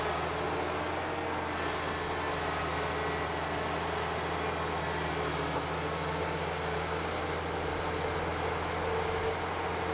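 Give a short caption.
Large Hitachi hydraulic excavator's diesel engine running steadily under working load, a deep hum with a few steady tones that shift slightly as it digs and swings.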